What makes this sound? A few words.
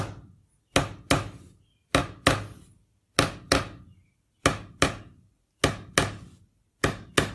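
metal tapping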